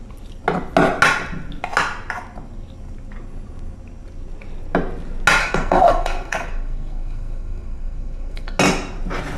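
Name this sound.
spoon and dishes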